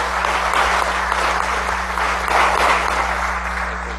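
A seated audience applauding, dense hand-clapping that slowly dies down toward the end.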